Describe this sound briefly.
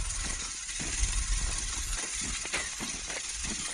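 Hand-cranked cyclone bag seeder whirring as it broadcasts wheat seed, a steady hiss, over light footsteps on tilled soil. A few low rumbles come and go.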